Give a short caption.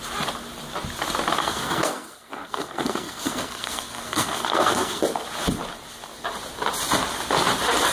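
Jiu-jitsu grappling on foam mats: gi cloth rustling, with irregular thumps and scuffs of bodies and limbs shifting on the mats throughout.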